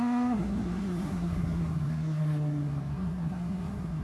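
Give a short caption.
Ford 447 cubic-inch Windsor small-block V8 with eight individual throttle bodies, heard from inside the car's cabin while accelerating through the gears.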